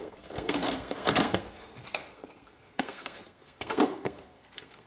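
A few separate scraping and knocking sounds of hands-on work in a garage, each lasting up to about a second, with pauses between them.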